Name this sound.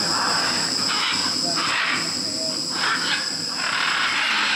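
macaw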